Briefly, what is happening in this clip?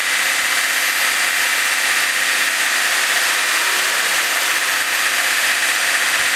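Steady mechanical drone of a running engine, with a thin high whine held at one pitch.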